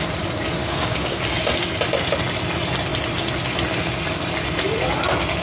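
Chicken masala frying in oil in a pan: a steady sizzling hiss with a few sharp pops and clicks, several of them in the second half.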